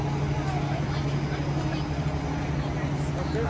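Busy city street traffic: a steady low hum of vehicles, with passers-by talking faintly over it.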